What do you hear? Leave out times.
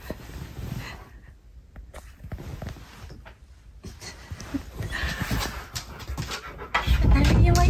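Husky-malamute dog panting in uneven bursts.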